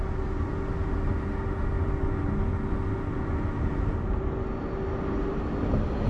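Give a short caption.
Car on the move.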